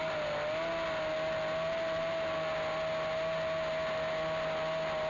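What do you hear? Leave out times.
Two-stroke chainsaw running at high revs as it cuts lengthwise along a hewn log.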